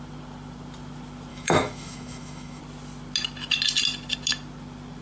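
Steel parts of a Husqvarna M/40 (Lahti L-35) 9 mm pistol being handled and fitted together: one sharp metallic click about one and a half seconds in, then a quick run of small clinks that ring briefly.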